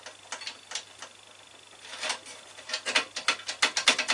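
Clicking of a Switzer scroll saw's controls as they are handled and turned: a few scattered clicks, then a fast run of them near the end.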